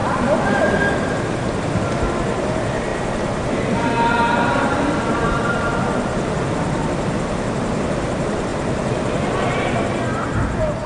Český Krumlov, Tschechische Republik - Soundscape Atelier Egon Schiele Art Centrum (3)
Soundscape Atelier Egon Schiele Art Centrum (3)